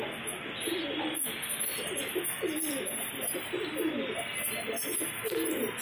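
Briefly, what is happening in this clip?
Male highflyer pigeons cooing.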